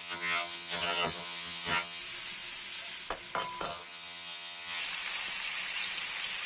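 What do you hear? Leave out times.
Stir-fry sizzling in a metal wok.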